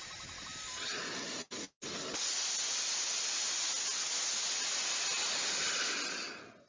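Static test firing of the self-built Supernova hybrid rocket engine, burning a star-shaped ABS plastic solid fuel grain. A hiss builds and breaks off briefly twice, then the burn gives a loud, steady rushing roar for about four seconds, dying away near the end.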